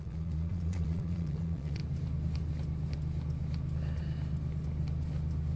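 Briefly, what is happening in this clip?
1990 Chevy pickup's engine idling with a steady low hum.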